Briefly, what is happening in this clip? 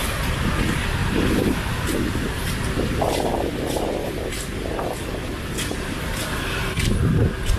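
Residential street ambience on a windy day.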